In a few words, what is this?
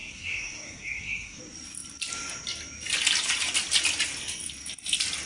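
hose water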